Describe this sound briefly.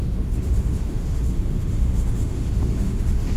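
Colored pencil shading on paper, a faint continuous scratching, over a steady low hum.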